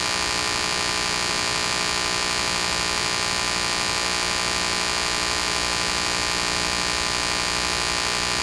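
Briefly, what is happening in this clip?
Steady electrical hum with hiss, unchanging throughout, with no other sound: the empty soundtrack of a silent home-movie film transfer.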